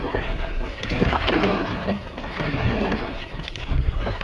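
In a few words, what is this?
kayak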